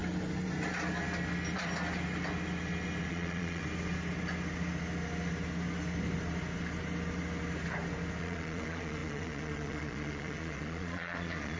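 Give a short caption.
Tracked excavator's diesel engine running steadily, with a few sharp metallic knocks and clanks from the working machine.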